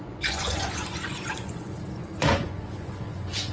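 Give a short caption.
Kitchen handling sounds while preparing red lentils: a few quick clinks and knocks of a glass and mesh strainer.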